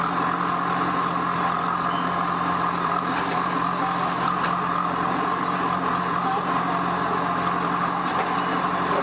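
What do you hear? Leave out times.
Heavy construction-machinery diesel engine running steadily, with a constant whine above the engine note.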